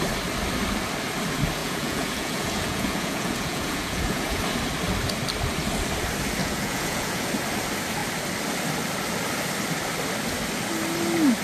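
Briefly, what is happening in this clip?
Steady rushing ambient noise, like running water.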